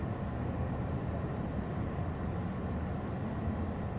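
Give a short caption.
Steady low rumble of a car engine idling, heard from inside the cabin.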